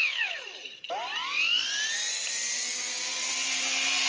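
Makita 18-volt cordless brush cutter with a metal blade: the electric motor's whine falls as the blade coasts down, almost stops about a second in, then rises again as the trigger is pulled and settles into a steady high whine at full speed.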